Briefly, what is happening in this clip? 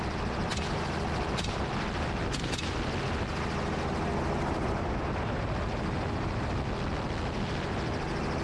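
Gunshots fired from a hunting helicopter over its steady rotor and engine drone: a few shots early on.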